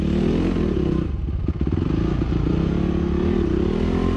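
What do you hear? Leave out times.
2008 Honda CRF450R's single-cylinder four-stroke engine running under the rider, revving up and down in bursts over rocky ground.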